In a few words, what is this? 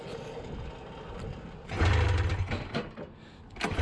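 motorcycle engine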